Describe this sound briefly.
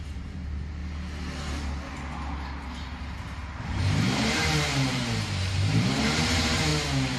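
A motor engine revving up and back down several times over a steady low running hum.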